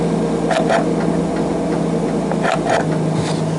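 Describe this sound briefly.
Mazda 323F (BA) with a KL-ZE 2.5-litre V6 idling steadily, heard from inside the cabin.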